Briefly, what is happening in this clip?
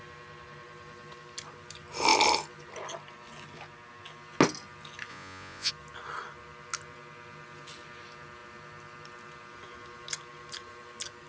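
Eating and drinking mouth sounds over a steady electrical hum.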